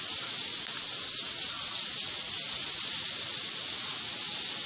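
Steady high-pitched hiss, with a couple of sharp clicks about a second in.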